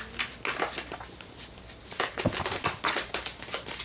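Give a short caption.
Tarot cards being shuffled by hand: a quiet start.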